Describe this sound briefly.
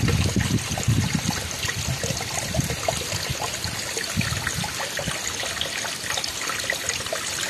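Water trickling and running over rocks, a steady hiss, broken by a few low muffled bumps.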